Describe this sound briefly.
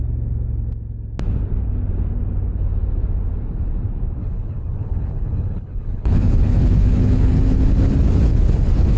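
Motorcycle on the move, recorded on the bike: a loud, steady low wind-and-engine rumble whose character shifts abruptly a few times.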